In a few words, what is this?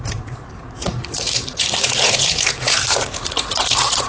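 card pack wrapper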